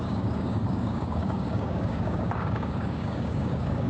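Boat motor running steadily while under way, a constant low drone.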